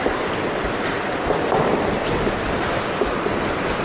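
Whiteboard marker writing on a whiteboard: faint rubbing strokes, with a couple of light clicks about one and a half seconds in.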